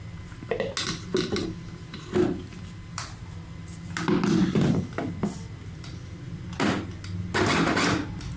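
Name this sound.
food chopper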